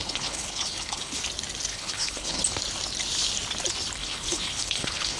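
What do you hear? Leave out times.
A litter of young puppies eating raw minced meat from a hand, a dense patter of wet smacking and chewing clicks.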